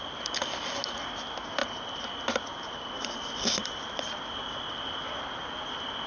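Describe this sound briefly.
Insects trilling steadily in one high, unbroken tone.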